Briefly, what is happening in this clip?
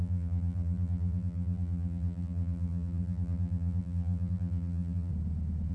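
Steady low drone of a de Havilland floatplane's engine and propeller running at low power on the water, heard from inside the cockpit.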